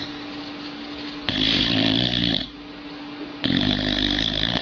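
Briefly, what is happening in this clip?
Sleeping boxer dog snoring with deep, pitched snores.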